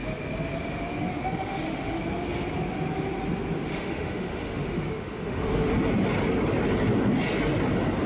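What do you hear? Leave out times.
Moscow metro 81-760 Oka trains at an underground platform: a steady electric hum.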